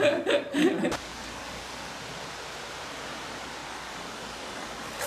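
Steady, even rushing of wind and sea surf on a rocky seashore, starting abruptly about a second in, after a man's voice stops.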